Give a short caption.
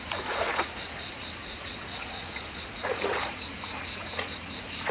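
Irregular wet splashing and swishing strokes, like water or wet mortar being worked by hand, over a steady high insect drone that pulses quickly.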